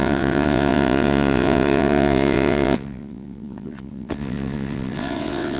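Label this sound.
table saw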